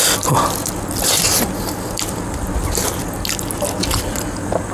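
Eating sounds: chewing and wet mouth smacks with short, sharp clicks scattered through, as two people eat rice and chicken curry with their hands from steel plates.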